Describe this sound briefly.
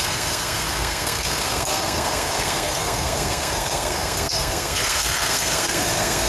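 Gram-flour batter for green-onion pakoras sizzling as it is dropped into hot oil in a frying pan, with a few faint clicks.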